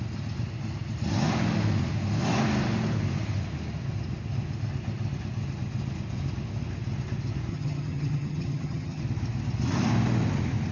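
1965 Ford Mustang GT350 tribute's V8 idling, blipped twice in quick succession about a second in and twice again about ten seconds in.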